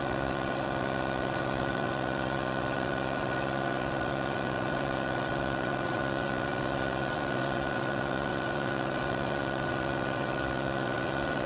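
Small sander running at a steady whine, wet-sanding oxidized single-stage lacquer with a 3000-grit Trizact disc to cut off the dead paint.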